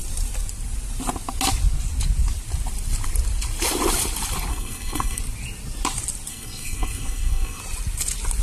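Pond water sloshing and splashing as a man wades in up to his chest. A sharp click sounds about one and a half seconds in, and another a little after halfway.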